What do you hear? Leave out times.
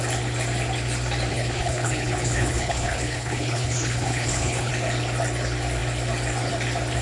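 Steady trickle of aquarium water over a constant low hum.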